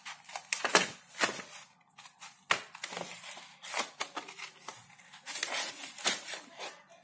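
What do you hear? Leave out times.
Scissors snipping through a folded sheet of paper: many short cuts in an irregular run as the blades work along curved lines.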